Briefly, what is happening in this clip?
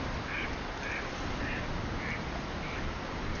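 Waterfowl calling.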